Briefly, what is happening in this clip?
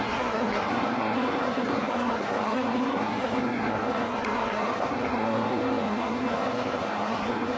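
Steady mechanical drone of a ferry's engines and machinery heard from its deck as it docks, an even hum with one constant low tone.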